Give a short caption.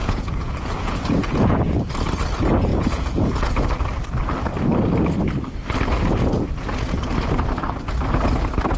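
Downhill mountain bike descending a rough trail: a steady, loud rush of tyre and trail noise, broken by many short knocks and rattles from the bike over rocks and roots.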